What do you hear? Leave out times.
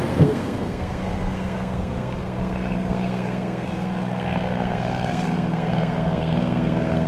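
Several high-horsepower outboard engines running at speed on a planing powerboat, over wind and the hiss of spray. First comes a steady, rising engine note from the five Mercury 450R outboards of a Midnight Express.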